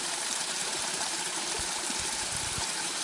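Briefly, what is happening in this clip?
Snowmelt creek cascading over granite slabs: a steady rush of water.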